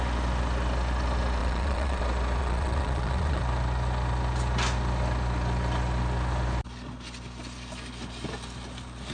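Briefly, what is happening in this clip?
Diesel engines of construction machinery, a mini excavator and a farm tractor, running with a steady low hum. Occasional knocks come through.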